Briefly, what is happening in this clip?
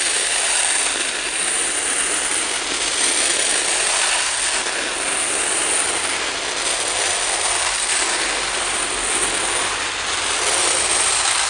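Rice grains pouring in a thin stream from a swinging cone pendulum onto paper.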